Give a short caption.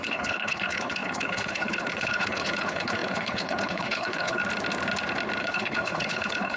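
Water-powered stone grist mill running, its millstones turning and grinding grain into meal with a dense, steady rattling clatter.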